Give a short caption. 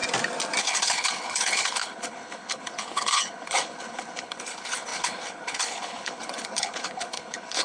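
Irregular metallic clinks and clanks of a handmade steel camping stove's parts being handled: the lid and a rack of metal tubes knocking against the stove body as they are lifted out and set down.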